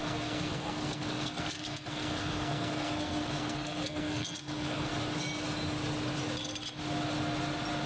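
Factory machinery running with a steady hum and one constant tone, dipping briefly a few times.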